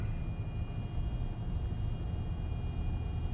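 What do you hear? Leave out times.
Freightliner Cascadia semi truck heard from inside the cab, rolling downhill loaded in eighth gear with the engine running at around 1500 RPM and the service brakes off. It is a steady low engine drone and road rumble with a faint steady high whine over it.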